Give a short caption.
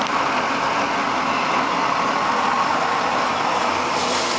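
Marine engine of a 2012 Monterey M3 (a MerCruiser MAG) running steadily, heard up close from the open engine bay, with an even hiss over it.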